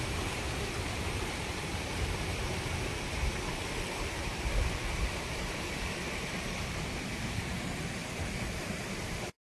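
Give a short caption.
Waterfall: a steady rush of falling water.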